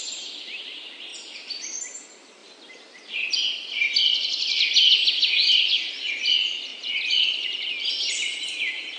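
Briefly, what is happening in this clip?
Birds chirping and singing in a dense chorus of rapid, repeated high notes.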